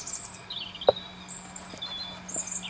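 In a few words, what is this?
stone roller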